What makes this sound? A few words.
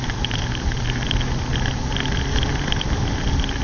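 motorcycle engine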